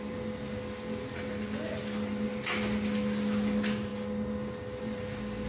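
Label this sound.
machine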